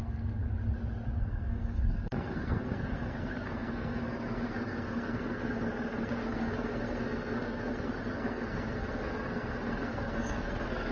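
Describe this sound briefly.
Ikawa Line train and its ED90 electric locomotive running at a station: a steady machine hum with a held tone over a noisy rumble.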